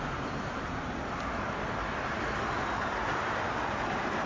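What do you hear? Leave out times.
A vehicle passes close at speed.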